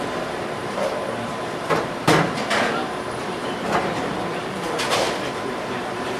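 Bowling alley clatter: sharp knocks and crashes of bowling balls and pins, about five over the few seconds, the loudest a little over one and a half seconds in, over a steady din of the house.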